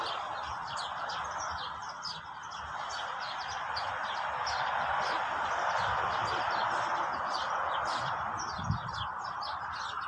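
Small songbirds chirping and twittering in many quick, short high notes over a steady rushing hiss, with a single soft low thump about three-quarters of the way through.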